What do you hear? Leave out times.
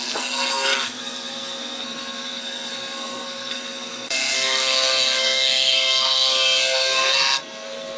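Electric hand planer mounted upside down in a bench, its motor running with a steady whine while red hardwood boards are fed across the cutter head.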